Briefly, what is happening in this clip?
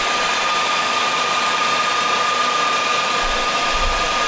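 Several handheld leaf blowers running together: a steady rush of blown air that slowly fades.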